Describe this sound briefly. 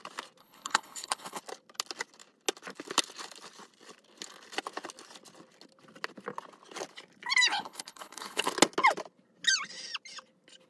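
Toy packaging being opened by hand: cardboard and plastic crinkling, rustling and tearing in stop-start bursts with short gaps between them.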